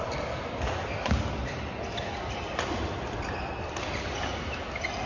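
Badminton rackets striking the shuttlecock and players' feet moving on the court floor in a large echoing sports hall, over a steady low rumble. The sharpest hit comes about a second in, with another near the end.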